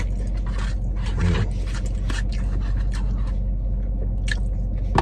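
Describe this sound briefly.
A man chewing and biting fried chicken pizza, with a plastic fork scraping and clicking against the cardboard box now and then, over a steady low hum in the car cabin.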